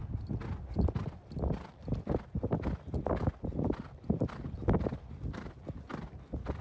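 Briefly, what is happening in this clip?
A ridden horse's hoofbeats in deep, heavy sand.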